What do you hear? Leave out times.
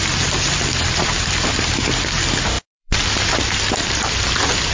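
Steady rainfall: an even hiss with many individual drops ticking close by, a few louder ones standing out.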